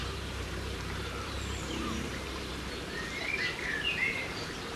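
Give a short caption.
Garden birds chirping over a steady outdoor hiss and faint hum.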